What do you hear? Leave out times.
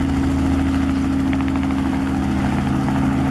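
Robinson R44 helicopter's piston engine and rotor running steadily, from turning on the ground to a low hover-taxi.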